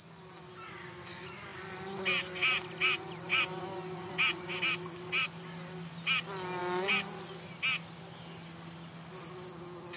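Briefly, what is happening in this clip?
Crickets chirring in a steady, high-pitched drone, with a few short bird calls scattered through it.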